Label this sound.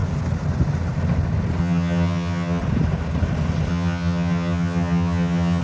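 combine harvester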